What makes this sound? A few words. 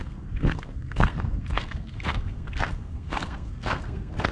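footsteps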